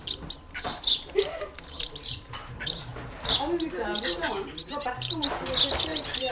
Ottignies-Louvain-la-Neuve, Belgique - Birdsbay, hospital for animals
Birdsbay is a center where is given revalidation to wildlife. It's an hospital for animals. In this recording, nothing special is happening, the recorder is simply disposed in a cage. You can hear juvenile tit, very juvenile blackbird and juvenile sparrow. At the backyard, some specialists put bats in transportation cages.
Ottignies-Louvain-la-Neuve, Belgium, July 2016